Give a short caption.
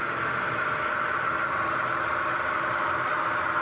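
Diesel engine sound from a model locomotive's DCC sound decoder, played through its small onboard speaker and running steadily, with some rattle of the model's wheels on the track.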